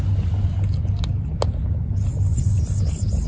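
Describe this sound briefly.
Kitten purring with a steady low rumble, with a few sharp crunches of dry kibble as it eats.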